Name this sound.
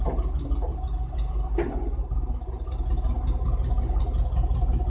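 vehicle engine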